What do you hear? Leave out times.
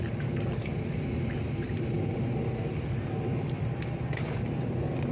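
Scissors snipping and hands working netting off a snake: faint rustling and scattered small clicks.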